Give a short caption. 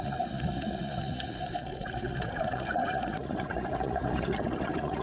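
Muffled rushing and gurgling of water as heard by an underwater camera, with bursts of bubbly hiss several times.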